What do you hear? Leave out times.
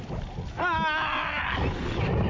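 Water rushing and splashing down an inflatable water slide, with water and wind buffeting the camera's microphone in irregular gusts and thumps.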